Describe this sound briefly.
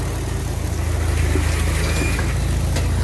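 Low, steady rumble with slow swells: wind and road noise during a bicycle ride along a road.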